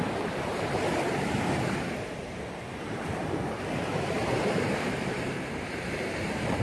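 Ocean surf washing onto a beach: a steady rushing noise that swells and eases every few seconds, with wind buffeting the microphone.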